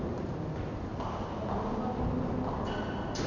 Poštovská, Brno-střed-Brno-město, Česko - Alfa Passage
Recorded on Zoom H4n + Rode NTG, 26.10.2015.
26 October 2015, 16:00